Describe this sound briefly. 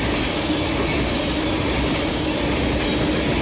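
Freight train of tank cars rolling past: a loud, steady noise of steel wheels running on the rails.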